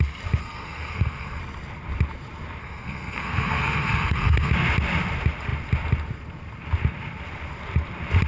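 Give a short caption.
Snowboard sliding over slushy spring snow: a steady scraping hiss from the base and edges, with scattered sharp knocks and clatter as the board rides over ruts and icy patches.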